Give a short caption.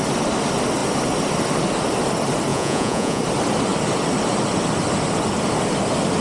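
Mountain stream rushing over boulders in cascades, a steady whitewater noise.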